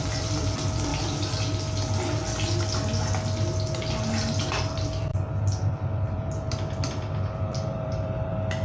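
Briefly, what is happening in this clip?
Green chillies sizzling in hot oil in a steel kadhai, with a few light clicks of the perforated spoon against the pan.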